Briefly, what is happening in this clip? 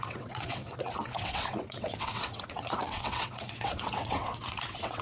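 Labrador chewing and crunching watermelon.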